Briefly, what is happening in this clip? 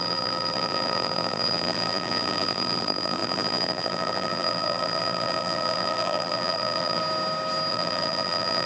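Small helicopter's engine and rotor running steadily, heard from inside the cockpit: a constant mechanical rumble with several steady whining tones over it.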